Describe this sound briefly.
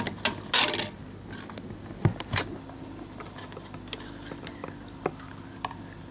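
Small glass vials clinking against each other and the metal plate they stand on as they are handled.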